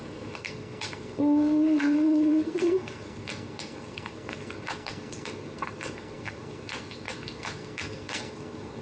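Homemade slime being squeezed and pulled apart in the hands, giving off irregular sharp clicks and pops, about two a second. A short hummed note sounds about a second in.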